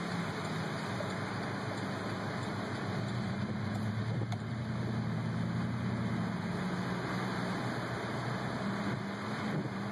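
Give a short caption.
Steady low hum of a car's engine and tyres heard from inside the cabin while driving, with no sharp sounds.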